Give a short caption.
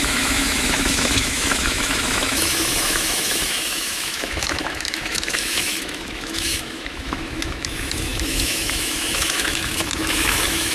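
Mountain bike rolling fast down a dry dirt trail: tyres rumbling over loose dirt and gravel with frequent short clatters as the bike jolts over bumps, and wind rushing over the camera's microphone.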